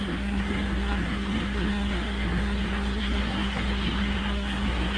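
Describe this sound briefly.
N-scale model trains running on the layout: a steady mechanical hum of the small electric motors and wheels on the track.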